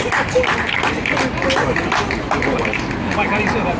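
A few people clapping by hand in scattered, uneven claps that die away after about two and a half seconds, with voices chattering underneath.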